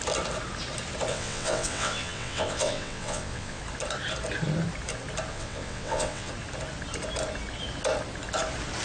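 Flathead screwdriver working in the slot of a carburetor main jet on a Predator 212 engine, making faint, irregular ticks and small scrapes as the blade catches and slips while trying to unscrew the jet.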